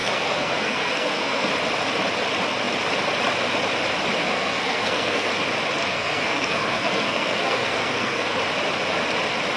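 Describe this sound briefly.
River rapids rushing over and around boulders: a steady, even rush of whitewater.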